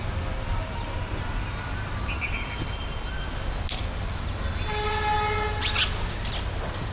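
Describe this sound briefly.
Hands scooping and mixing loose soil and manure in a planting pit.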